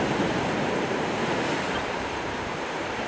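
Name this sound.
surf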